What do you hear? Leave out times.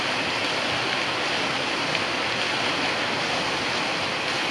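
River water rushing steadily over a shallow rapid and low weir.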